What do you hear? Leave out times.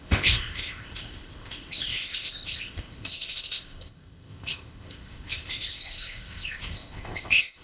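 Pet lovebird giving a string of short, high chirps with gaps between them, along with wing flutters.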